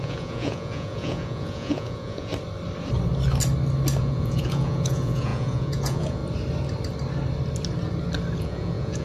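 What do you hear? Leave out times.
Close-miked mouth chewing crunchy pieces of wet fired clay.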